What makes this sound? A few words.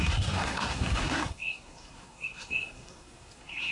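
footsteps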